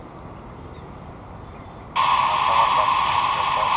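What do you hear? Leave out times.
Air traffic control radio channel.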